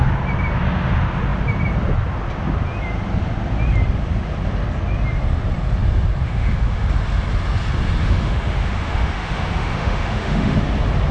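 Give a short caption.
Road traffic passing: car and pickup engines running.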